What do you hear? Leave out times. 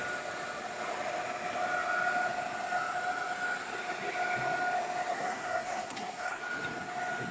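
Semi-automatic folder gluer for corrugated cartons running: a steady machine whine with a held tone over a mechanical hum, broken by scattered short knocks.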